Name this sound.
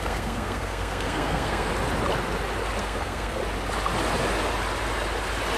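ocean waves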